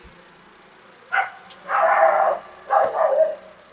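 Three short animal calls, the middle one the longest, starting about a second in, over a quiet room.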